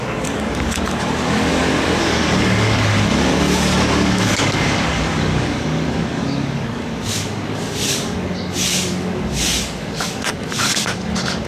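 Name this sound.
vehicle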